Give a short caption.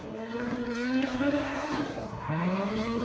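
Drift car engine revving hard, its pitch climbing and dropping again and again as the throttle is worked through the slides, with the tyres squealing and skidding.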